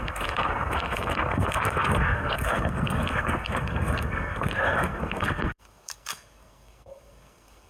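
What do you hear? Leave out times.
Footsteps crunching and rustling through a moss-and-lichen forest floor as a person moves quickly, mixed with clothing rustle and handling knocks on a handheld camera, a dense run of small clicks and crackles.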